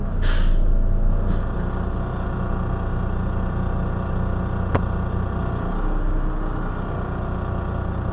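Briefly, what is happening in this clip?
Heuliez GX 127 city bus idling while stationary, its engine running steadily.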